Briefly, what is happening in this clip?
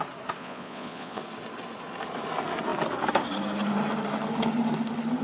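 Homemade electric motorcycle with a rear hub motor passing on a gravel road, faint and with no engine noise.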